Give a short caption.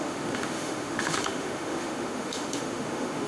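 Keystrokes on a computer keyboard, typing a web address.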